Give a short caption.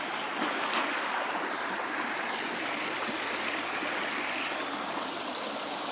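Fast-flowing creek running over rocks, a steady, even rush of water.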